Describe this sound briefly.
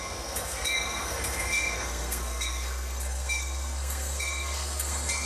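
Amtrak Pacific Surfliner train led by an EMD F59PHI diesel-electric locomotive pulling slowly past: a heavy diesel rumble.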